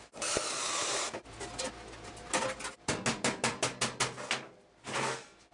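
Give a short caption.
Tin snips cutting holes in the thin sheet-steel outer shell of a rocket stove: scattered metallic clicks.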